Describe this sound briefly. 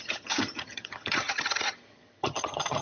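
Small metal turbo rebuild-kit parts clinking and rattling as they are picked through by hand on a workbench: two runs of quick, light metallic clicks with a short pause between.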